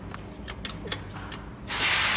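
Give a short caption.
A few light metal clicks.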